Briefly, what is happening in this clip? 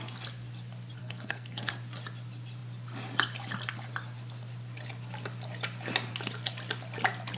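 Pit bull snapping and slurping at water in a stainless steel bowl, going after floating treats: irregular wet splashes, slurps and chewing sounds. A steady low hum runs underneath.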